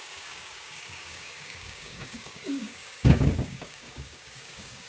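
Chicken thigh for teriyaki sizzling in a frying pan, a steady hiss, with a loud knock about three seconds in.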